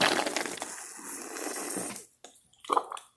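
A person sucking hard through a plastic drinking straw, a rasping slurp of air and liquid that fades over about two and a half seconds, then a short second pull. The straw is drawing mostly air, not working for the drink: the wrong straw for it.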